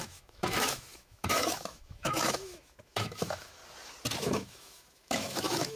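Steel mason's trowel scraping and knocking mortar against concrete blocks, in a series of short, sharp strokes about once a second.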